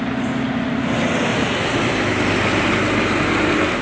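Concrete mixer truck's diesel engine running steadily, growing louder and rougher about a second in.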